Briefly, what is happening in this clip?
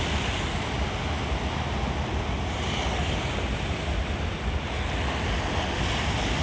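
Small sea waves breaking and washing on a sandy, rocky shore.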